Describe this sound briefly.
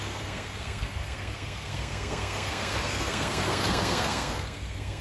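Sea waves washing onto the shore.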